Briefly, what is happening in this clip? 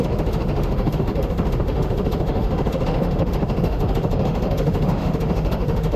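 The 15-inch gauge steam train hauled by River Mite running along the line: a steady, unbroken rumble of the train underway, heaviest in the low end.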